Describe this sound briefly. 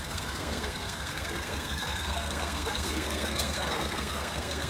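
A vehicle engine idling with a steady low rumble, with faint voices of people nearby.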